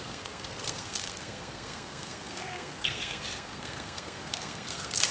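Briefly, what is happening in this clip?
Plastic bags rustling and crinkling as hands rummage in them, with a few light clicks.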